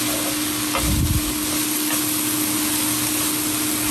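Julienned jicama and carrot sizzling in a hot frying pan, a steady hiss with a low hum underneath. A couple of faint clicks from the stirring utensil come about one and two seconds in.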